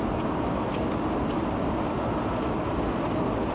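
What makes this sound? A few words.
factory ambience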